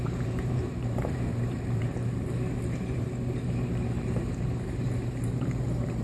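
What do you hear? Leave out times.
Aquarium filter running: a steady low hum, with water from its outflow spout pouring and splashing into the tank.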